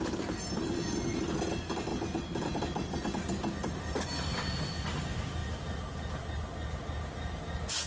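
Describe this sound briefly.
Whale-belly cement hopper cars rolling slowly past, their wheels clicking in quick runs over rail joints.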